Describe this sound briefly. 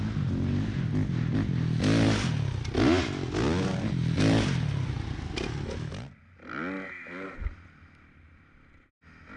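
Dirt bike engine revving hard, its pitch rising and falling again and again with the throttle, with some clatter.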